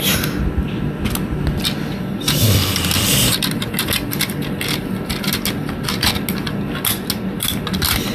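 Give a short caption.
Irregular plastic clicks and clacks of an Optimus Prime Transformers toy's parts being folded and snapped into place by hand as it is transformed.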